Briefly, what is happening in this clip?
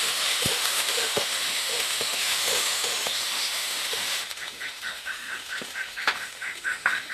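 Spice paste frying in hot oil in an aluminium karai, a steady sizzle as a metal spatula stirs and scrapes it.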